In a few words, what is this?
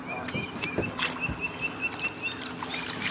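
fishing reel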